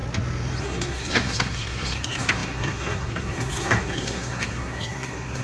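Engine of earth-moving machinery running steadily with a low hum, with scattered sharp clicks and knocks over it.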